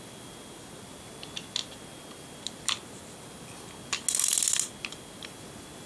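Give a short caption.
Intrepid Super Twin fixed spool spinning reel being worked by hand: scattered single clicks and taps of its parts.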